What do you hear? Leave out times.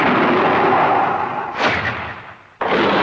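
Two sudden, loud explosion-like booms from a 1960s tokusatsu soundtrack.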